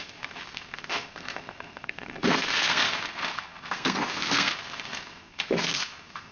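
Newspaper gift wrapping being torn and crumpled off a large cardboard box, in about six separate rustling bursts, the longest about two seconds in.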